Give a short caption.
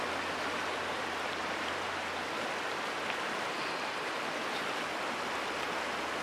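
Steady rush of a river's flowing water through riffles.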